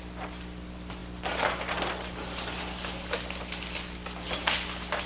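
Paper and vinyl stencil backing sheets being handled and pulled, making irregular crinkling and rustling in two spells, over a steady low hum.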